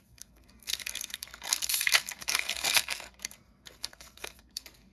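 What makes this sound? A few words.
foil wrapper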